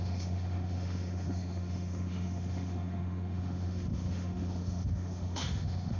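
A motor runs steadily with an even low hum, most likely a boat engine. A few light knocks come in the second half, and there is one sharper click near the end.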